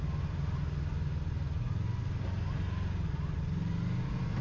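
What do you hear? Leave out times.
Side-by-side UTV engine running steadily, loud and even in level throughout.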